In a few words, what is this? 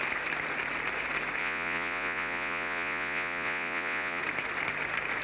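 applause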